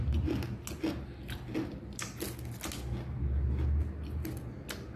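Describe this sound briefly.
Chewing dry 'black hole' edible clay chunks: crisp crunches as the pieces break between the teeth.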